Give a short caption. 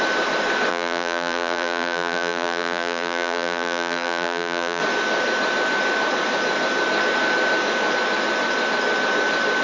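Standing Ohmi Railway 800-series electric train (ex-Seibu 401 series) with its AK-3 air compressor running faintly under a steady mechanical hum and a constant high-pitched tone.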